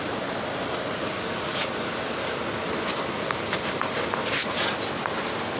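Steady background hiss with a faint high whine, and a scatter of light rustles and small clicks in the second half, from a phone being handled and moved around.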